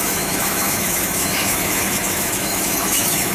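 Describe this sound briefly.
Belt-driven bamboo satay-skewer machine running steadily.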